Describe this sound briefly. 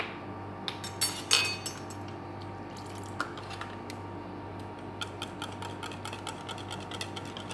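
Wire whisk beating a liquid cream, yogurt and coconut-milk mixture in a bowl, the wires clinking irregularly against the bowl over a steady low hum.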